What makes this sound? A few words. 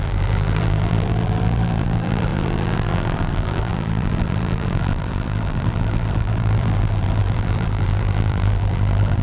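motorcycle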